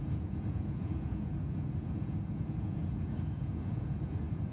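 Steady cabin noise of a Boeing 747-400 in flight, heard from a window seat behind the wing: an even, low drone of engines and rushing air.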